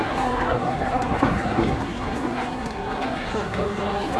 Xanthi, Greece - Big bazaar ambience
Bazaar ambience recorded in Xanthi, Greece on Saturday morning. The bazaar
takes place in the centre of the city each Saturday and it is renowned for
its oriental character and the diversity of merchandise on display filled
with colours, sounds and life.